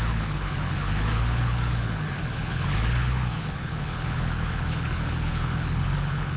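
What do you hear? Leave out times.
An off-road 4x4's engine running steadily.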